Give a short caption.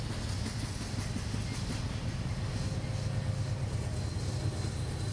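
Double-stack intermodal container train's well cars rolling past close by: a steady, loud rumble and rattle of steel wheels on rail.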